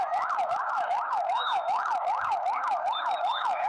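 Ambulance siren sounding in a fast yelp, its pitch sweeping up and down about three times a second without a break.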